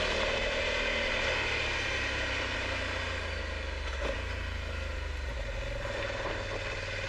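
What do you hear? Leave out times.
Motorcycle engine heard from on board the bike, its pitch rising and falling as it slows for and accelerates out of hairpin corners.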